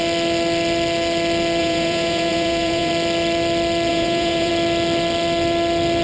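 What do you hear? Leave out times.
The Maxi Swift's Hacker A30L brushless motor and propeller running at steady high throttle, a constant whine with air rushing past the onboard camera.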